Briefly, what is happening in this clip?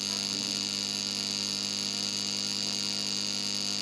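A steady drone of many held tones at once, pulsing rapidly, slowly growing a little louder.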